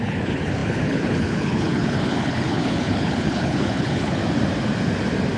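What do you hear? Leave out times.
Steady low rumbling and buffeting of wind on the microphone.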